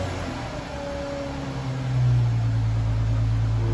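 Chrysler 300 engine idling just after being started, a steady hum with hiss heard from behind the car. A low steady drone grows louder about two seconds in.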